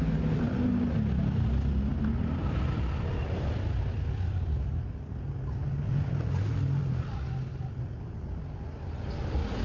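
Engine running steadily with a low drone.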